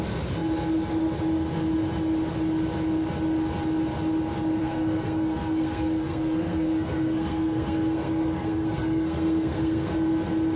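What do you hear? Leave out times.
VDL DB250 double-decker bus's diesel engine and driveline running, heard from inside the saloon.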